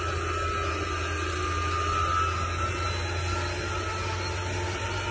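Heavy dump truck's diesel engine running steadily as the truck, loaded with rock, pulls slowly along a dirt track: a continuous low drone with a faint high whine over it.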